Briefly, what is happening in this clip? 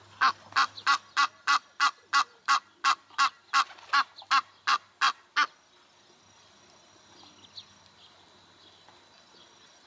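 Egyptian goose calling.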